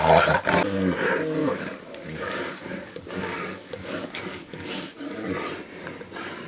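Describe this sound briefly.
Brown bears growling and roaring as they fight.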